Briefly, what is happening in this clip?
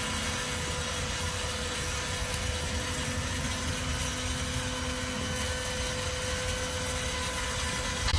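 Electric spit-roaster motor running steadily as it turns a whole lamb on the rod: a constant motor hum and whine.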